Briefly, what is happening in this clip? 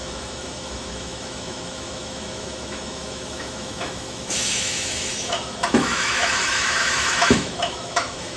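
2006 Fadal VMC 8030 HT CNC machining centre changing tools.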